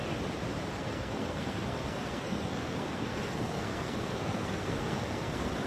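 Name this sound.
floodwater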